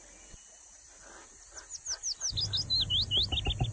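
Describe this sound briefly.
Wild birds chirping.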